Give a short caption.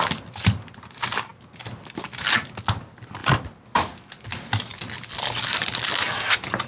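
Foil trading-card pack wrappers crinkling and tearing as the packs are handled and ripped open by hand.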